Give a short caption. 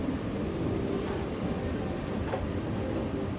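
O&K escalator running with a steady low rumble amid shopping-centre hubbub with faint voices.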